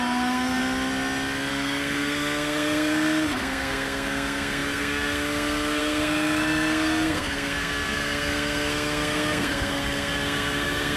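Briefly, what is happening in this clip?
Radical race car's engine at high revs on the track, heard from onboard. The note climbs and drops sharply at each quick upshift several times.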